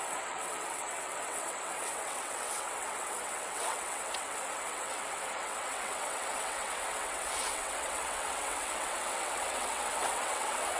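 Crickets chirping in a steady high trill while an approaching diesel train's rumble grows slowly louder towards the end.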